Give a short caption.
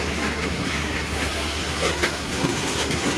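Freight train's cars rolling slowly along the track, wheels clacking over the rail joints.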